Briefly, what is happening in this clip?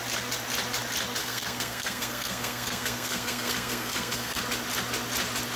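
Hamada 600 offset printing press running, its gears and cams clattering in a fast, even rhythm over a steady motor hum.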